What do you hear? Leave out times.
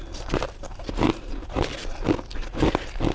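Shaved ice being bitten and chewed, mouthful after mouthful: rapid, closely spaced crisp crunches.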